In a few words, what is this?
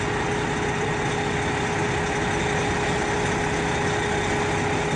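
fire truck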